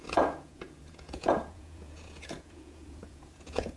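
Hook knife cutting into soft wood: four short cuts about a second apart, the first two loudest.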